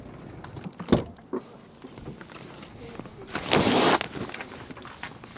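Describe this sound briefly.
Handling sounds of someone walking to a pickup truck.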